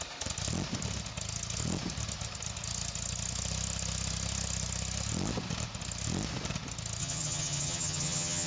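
Mercedes-Benz 280 SL's Brabus-rebuilt 2.8-litre M130 straight-six, just started and idling steadily through its twin-pipe exhaust. Four short blips of the throttle: two in the first two seconds and two a little past the middle.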